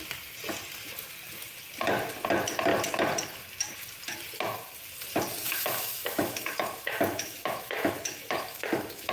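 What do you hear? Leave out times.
Wooden chopsticks stir and toss bean sprouts and pork in an aluminium pot over a gas flame. The food sizzles while the chopsticks knock and scrape against the pot in irregular clacks.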